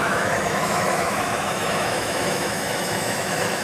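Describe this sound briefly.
Propane torch with a Searzall head burning with a steady, loud hiss.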